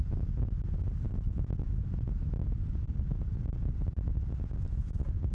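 A steady low rumble, with faint rustling and light ticks as paracord is pulled and threaded around a wooden drum frame.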